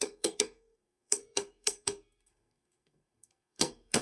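Heavy electromagnetic starter contactor clacking in and out as its coil is switched by hand: four sharp clacks in the first second, four more a little later, then a quick run of clacks near the end.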